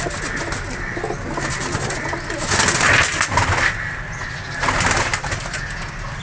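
Young domestic pigeons cooing in a loft, with two short noisy rustles about two and a half and four and a half seconds in.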